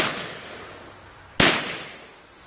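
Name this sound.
firework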